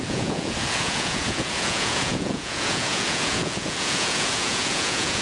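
Strong, gusting hurricane wind rushing through street trees and buffeting the microphone, in a loud, continuous rush that swells and eases every second or two.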